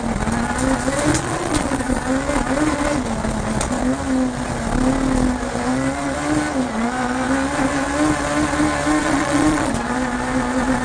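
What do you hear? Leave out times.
Alfa Romeo MiTo rallycross car's engine at racing speed, heard from inside the cockpit, its pitch climbing and dropping over and over as the driver accelerates and lifts through the lap.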